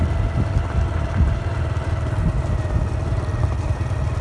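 Motorcycle engine running steadily while riding, a steady whine over a heavy low rumble.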